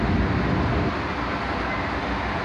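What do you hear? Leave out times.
Steam locomotive standing at the platform and venting steam: a steady hiss over a low rumble.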